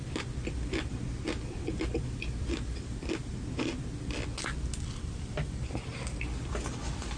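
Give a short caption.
Close-miked biting and chewing of a soft homemade mini cupcake, with many small sharp mouth clicks and some crunch.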